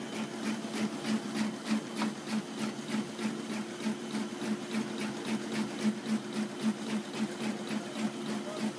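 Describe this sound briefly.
Zahoransky ET120 4-axis CNC brush drilling and filling machine running: a rapid, even mechanical clatter of its working strokes over a steady hum.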